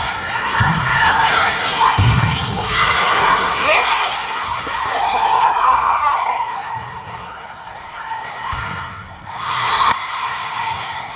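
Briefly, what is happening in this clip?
Volleyball being played on a hardwood gym court: repeated thuds of the ball being struck and bouncing, and of players' feet, under indistinct calls and chatter from players and spectators, echoing in the gymnasium.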